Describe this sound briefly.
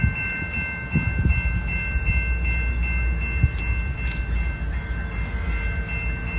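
Grade-crossing warning bell ringing steadily as a CN freight train approaches, with a low rumble from its locomotives.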